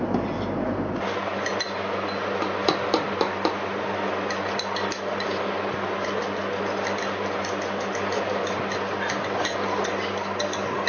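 Long metal spoon clinking and scraping against a stainless steel pot as cooked mung beans are stirred into thickened starch liquid: repeated light clinks over a steady background hum.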